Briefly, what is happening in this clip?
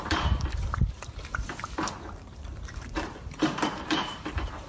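Golden snub-nosed monkey eating a juicy dekopon (ugly orange) up close: wet chewing, smacking and crackling in short bursts.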